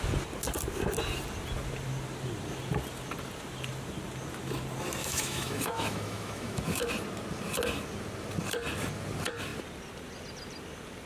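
Kitchen knife slicing a raw carrot on a wooden chopping board: a string of sharp, crisp knocks as the blade cuts through and strikes the board, about eight cuts at an uneven pace, stopping about nine seconds in.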